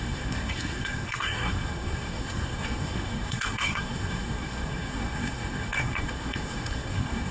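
A few sharp, light clicks over a faint low hiss: one about one and a half seconds in, a quick run of three or four around four seconds, and a few more around six seconds.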